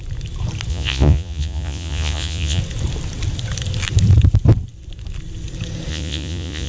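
Underwater sound picked up by a submerged camera: a steady low rumble of moving water with scattered faint crackles, and louder thumps about a second in and again a couple of times around four seconds in.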